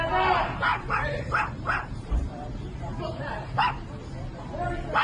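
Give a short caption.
A man's voice shouting angrily in short, sharp, repeated outbursts.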